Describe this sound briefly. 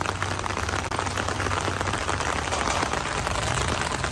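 Steady rain falling on wet grass, mud and puddles: an even hiss of many small drop ticks.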